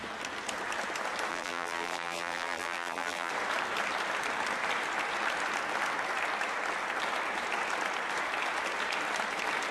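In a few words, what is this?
applause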